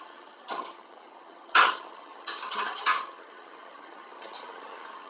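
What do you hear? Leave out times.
Hand tools clinking and knocking as they are handled.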